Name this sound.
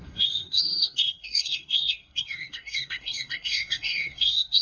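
magpie-robin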